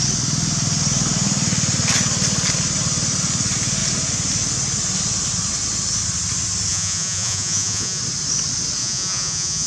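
Steady outdoor ambience: an even high-pitched drone over a low rumble, with two faint clicks between two and three seconds in.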